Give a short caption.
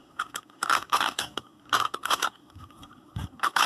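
A YuXin Little Magic 4x4 M plastic speedcube turned fast during a solve: quick runs of clicking, scraping layer turns with short pauses.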